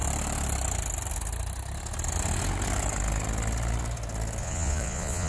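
Diesel engines of Mahindra farm tractors running steadily, slightly louder from about one and a half seconds in.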